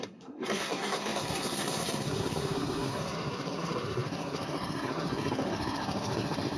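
Suzuki Burgman Street 125 scooter's single-cylinder four-stroke engine started on the electric starter button, catching within about a second and settling into a steady idle on freshly changed engine oil.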